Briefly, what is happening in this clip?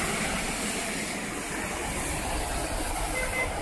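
Heavy rain and passing traffic on a waterlogged street: car and minibus tyres hissing and spraying through standing water, over a steady low rumble.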